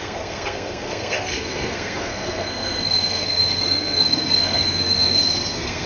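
Freight train of hopper wagons rolling past at close range, wheels running over the rails. A high, steady squeal from the wagons' wheels starts about two seconds in and stops shortly before the end.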